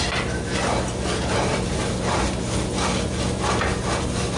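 A utensil scraping and stirring in a skillet as flour is worked into hot oil for a roux gravy, with faint, irregular scrapes every half second or so. A single sharp knock comes right at the start, over a low steady hum.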